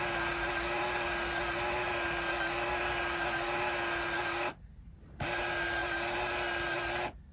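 The small motor of a Casio PB-300 calculator's built-in mini printer runs with a steady whir, advancing the paper tape. It stops for under a second about four seconds in and again briefly near the end.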